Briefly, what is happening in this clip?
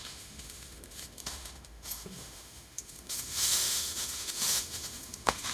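Thin plastic bag crinkling and rustling in irregular bursts as a bunch of leafy greens is pulled out of it onto a bamboo winnowing tray.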